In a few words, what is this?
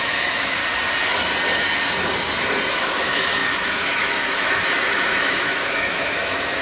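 air pump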